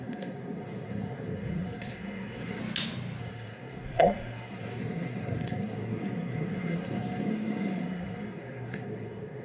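Handling noise from a Soligor 300mm telephoto lens being picked up and turned in the hands: a few light clicks and taps, with two sharper knocks about two and a half and four seconds in, the second the loudest. A low steady hum runs underneath.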